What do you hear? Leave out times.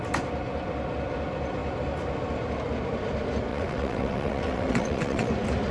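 Two GM class streamlined diesel locomotives, each with a two-stroke EMD 567 V16 engine, rolling slowly past with a steady low throbbing that slowly grows louder as they draw near.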